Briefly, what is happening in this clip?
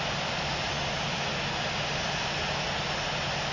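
Boeing 737-700 with CFM56-7B jet engines running: a steady, unchanging noise with a low hum underneath.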